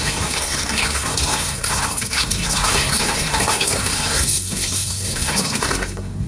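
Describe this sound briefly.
Tap water running and splashing into a stainless steel sink while hands rinse and squeeze raw beef cubes in a metal colander, with wet sloshing of meat and water.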